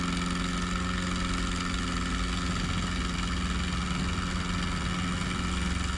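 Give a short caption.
Carbureted light-aircraft piston engine and propeller of a Lancair 320 at takeoff power during the takeoff roll.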